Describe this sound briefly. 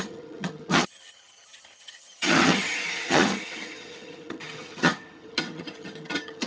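Steel angle-iron pieces knocked and scraped against each other and the steel workbench as they are handled and fitted: irregular metallic clanks and clicks over a steady faint hum.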